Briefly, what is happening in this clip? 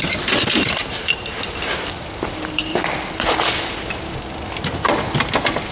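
Hand screwdriver working two small screws out of a laser printer's plastic frame: a long run of small irregular metallic clicks and ticks.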